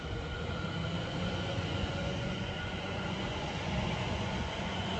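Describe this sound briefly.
Greater Anglia Class 720 electric multiple unit pulling out, the whine of its traction motors rising in pitch over the rumble of the wheels.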